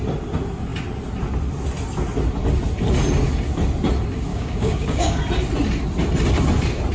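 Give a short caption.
TTC Line 2 subway train running, heard from inside the front car.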